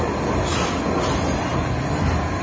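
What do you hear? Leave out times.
CNC machining center drilling aluminium with a 26 mm drill at about 7,300 rpm. The spindle makes a steady low hum.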